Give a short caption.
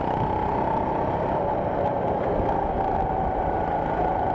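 Go-kart engine running hard at a steady high pitch that slowly rises, recorded from the kart itself.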